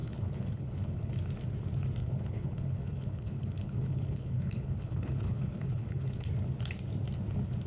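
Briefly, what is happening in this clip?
Wood fire burning in a fireplace.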